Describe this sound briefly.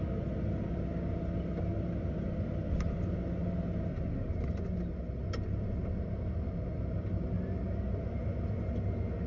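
Caterpillar 623K elevating scraper running and working, its engine and drivetrain droning steadily close to the machine, with scattered metallic clicks and rattles from the scraper's workings.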